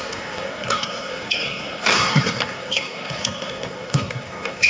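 Badminton rally: rackets strike the shuttlecock with a sharp crack every second or so, and players' shoes squeak on the court mat between shots.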